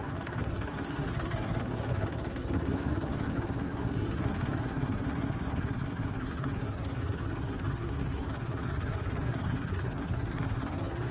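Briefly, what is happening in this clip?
Kubota single-cylinder diesel engine of a two-wheel walking tractor running steadily while the tractor is driven through deep paddy mud.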